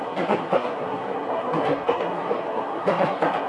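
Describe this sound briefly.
Chichibu Railway 7800 series electric train, a two-car set rebuilt from ex-Tokyu 8090 series cars, running along the line.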